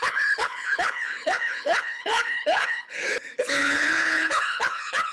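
Loud human laughter: a run of short, rising 'ha' syllables, about three a second, with a longer held stretch about two-thirds of the way through.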